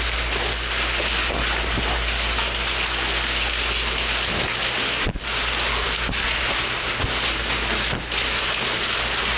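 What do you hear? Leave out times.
Eight-week-old piglets sniffing and snuffling right at the camera, their wet snouts rubbing on it over a steady hiss. Snouts bump it with a few sharp knocks.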